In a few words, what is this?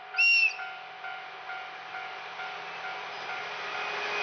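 freight train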